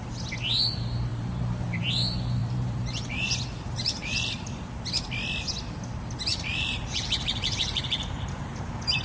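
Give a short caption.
Several birds chirping and singing: short sharp calls all through.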